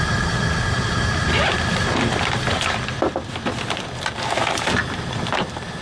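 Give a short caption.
Cooking gear being handled: scattered clicks and knocks.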